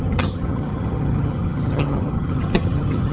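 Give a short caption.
A machine's engine running steadily, with irregular knocks, clacks and cracks over it.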